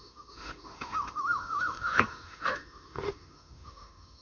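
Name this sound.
crow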